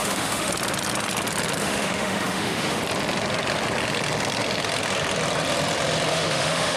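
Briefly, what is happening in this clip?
Leyat-Helica propeller car running, its engine and front propeller making a loud, steady sound.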